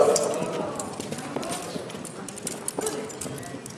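Yearling colt's hooves clip-clopping as it is led at a walk, a scatter of separate hoof strikes.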